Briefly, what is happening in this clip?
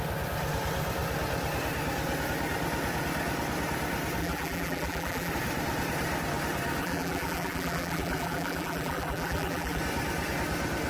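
Mobile rice milling machine running steadily under load: its engine driving the huller and polisher at an even pace, with a fine rapid pulse throughout.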